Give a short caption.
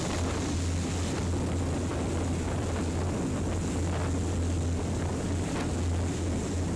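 Fishing boat's inboard engine running steadily at cruising speed with a deep, even drone, over the hiss and rush of the churning wake behind the stern.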